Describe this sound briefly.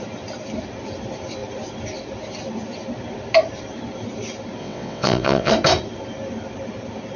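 Stainless-steel wok clanking as it is handled on the stove with a wooden spoon.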